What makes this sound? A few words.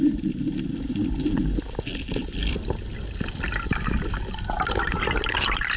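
water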